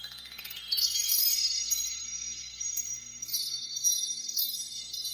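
High, bell-like chimes: a quick rising run of tinkling notes in the first second, then clusters of struck notes that ring on and slowly fade, with fresh strikes about three and a half and four and a half seconds in.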